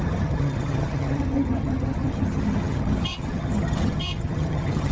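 Steady engine hum and road rumble inside a moving car. A little past the middle come two short, high vehicle-horn toots about a second apart.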